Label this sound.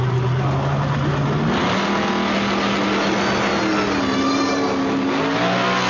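race truck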